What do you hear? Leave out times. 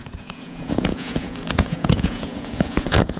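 Paper PIN mailer being torn open along its perforated side edges: irregular crackling rips and crinkles of paper handled close up, with a few sharper rips standing out.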